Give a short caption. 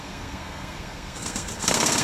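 Boeing 737 stick shaker starting up in a stall warning test.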